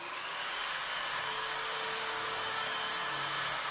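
Electric drill boring into a masonry wall. The motor starts abruptly, then runs steadily under load with a high whine and the grinding of the bit in the wall.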